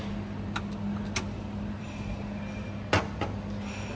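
Background of a self-service cafeteria counter: a steady low electrical hum, with a few light clicks and one sharp clink of crockery about three seconds in.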